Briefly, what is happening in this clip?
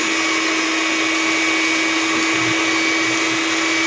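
Electric hand mixer running steadily with its beaters in a bowl of creamy mixture, a constant motor whine, with a few brief clicks along the way.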